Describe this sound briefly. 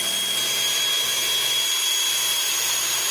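Electric hand mixer running steadily at one speed, its beaters whipping a runny batter of creamed sugar, oil and eggs, with a steady high-pitched motor whine.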